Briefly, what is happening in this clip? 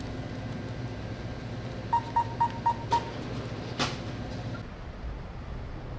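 Steady low hum of a convenience store interior.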